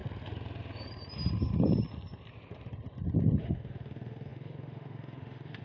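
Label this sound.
vehicle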